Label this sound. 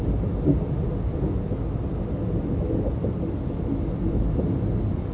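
train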